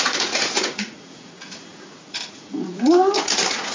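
Paper bag rustling with light clicks as pine nuts are shaken out onto a plate, for about the first second. A woman says "voilà" near the end.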